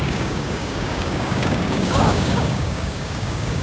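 Water rushing and splashing along a small outrigger sailing canoe as it skims over choppy water, with wind. The noise swells briefly about halfway through.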